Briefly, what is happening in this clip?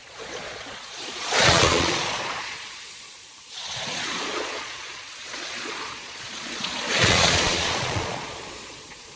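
Sea waves breaking.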